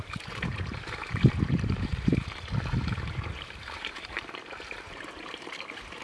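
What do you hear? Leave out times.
Water trickling and splashing as rice rinse water drains out of a plastic colander-basin and a tap runs over hands into it.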